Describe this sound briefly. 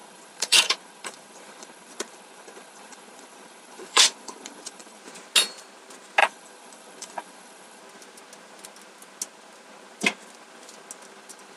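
Irregular sharp clicks and taps, a dozen or so, from handling a soldering iron, small LEDs and a circuit board while soldering, over a faint steady hum.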